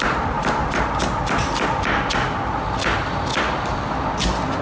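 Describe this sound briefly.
Kitchen knife shredding cabbage on a plastic cutting board.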